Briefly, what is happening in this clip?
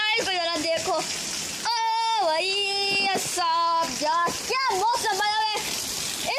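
A child's high-pitched voice talking or calling in short bending phrases, over the steady hiss of rain and running water.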